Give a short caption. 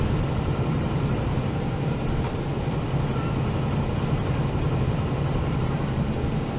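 MAN NG 313 articulated city bus heard from inside the passenger cabin: its diesel engine runs with a steady low hum, and the body gives occasional short knocks and rattles.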